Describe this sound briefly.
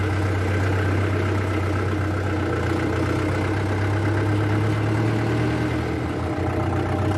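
Farm tractor's diesel engine running steadily while the tractor drives along, heard from the driver's seat.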